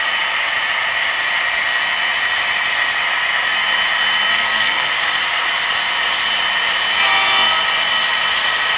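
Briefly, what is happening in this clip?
HO scale model diesel locomotives running along the layout track, a steady mechanical whir and clatter from the models' motors and wheels.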